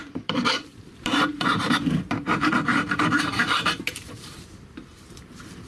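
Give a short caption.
A rasp filing the edges of an aluminium Vespa PX engine case half, rounding off the sealing edges.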